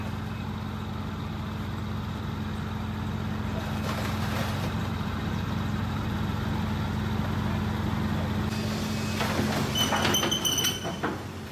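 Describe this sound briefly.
Flatbed truck's diesel engine idling steadily, with a few knocks and handling noises over it.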